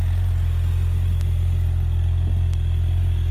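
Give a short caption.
2014 Suzuki GSX-R750's 750 cc inline-four engine idling steadily.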